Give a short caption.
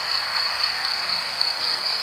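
A steady, high, rapidly pulsing insect trill over a constant hiss of background noise.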